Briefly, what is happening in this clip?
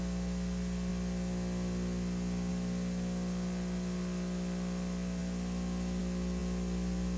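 Steady electrical mains hum with a faint hiss; nothing else is heard.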